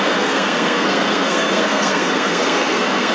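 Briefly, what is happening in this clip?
Steady noise of a vehicle engine idling.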